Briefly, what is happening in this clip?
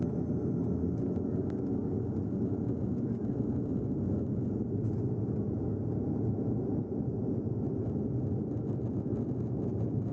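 Bombardier Q400's twin turboprop engines and propellers running at high power during the takeoff roll, a loud steady drone heard inside the cabin, with the main-gear wheels rumbling on the runway.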